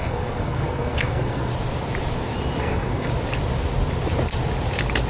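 Dogs nosing and digging in dry dirt and gravel: scattered soft crunches and clicks, a few bunched together near the end, over a faint low rumble.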